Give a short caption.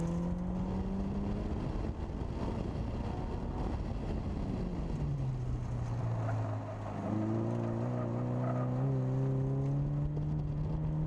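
Car engine heard from inside the cabin, driven hard through an autocross cone course. Its note climbs under acceleration and falls when the driver lifts or shifts.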